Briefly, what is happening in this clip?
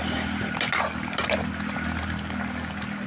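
A metal ladle stirring potatoes in a steaming wok of liquid, clinking and scraping against the pot in short sharp knocks over a steady background.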